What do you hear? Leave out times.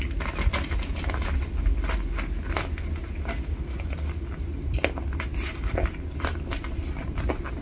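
Two-week-old miniature schnauzer puppies suckling at their mother: faint, scattered little smacking clicks over a steady low rumble.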